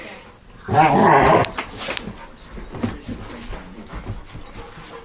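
Dobermans in a room: one gives a short growl about half a second in, followed by quieter scattered noises as the dogs move about.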